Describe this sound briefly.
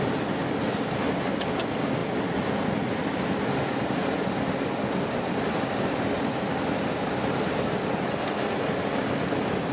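MRAP fitted with a front mine roller, driving: a steady, loud rumble of engine, tyres and rattling roller.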